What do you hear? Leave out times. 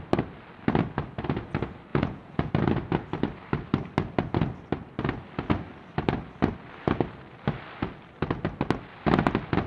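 Fireworks display in full barrage.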